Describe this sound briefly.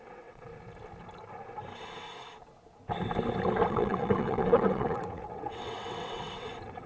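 A scuba diver breathing through a regulator underwater: a few hissing breaths.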